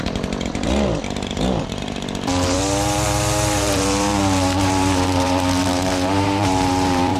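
Gas string trimmer being pull-started: two short whirring yanks of the starter cord, then its small two-stroke engine catches about two and a half seconds in and runs steadily at high revs.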